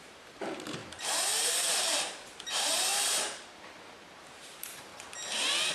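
Cordless drill-driver run in several short bursts at a flush-mounted wall socket box, a brief one about half a second in and then two longer runs of about a second each, with another starting near the end. Its motor whine rises and falls in pitch with each squeeze of the trigger.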